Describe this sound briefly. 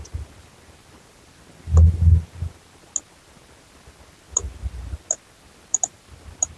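Computer mouse and keyboard clicks.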